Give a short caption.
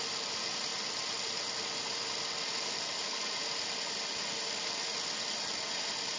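Homemade bench drill press running steadily, spinning a sanding drum made from a drill bit, a rubber hose and glued sandpaper against the inside edge of an MDF letter.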